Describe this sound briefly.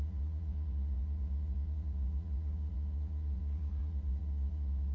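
Steady low electrical hum with a faint buzz of fixed higher tones above it, unchanging in level.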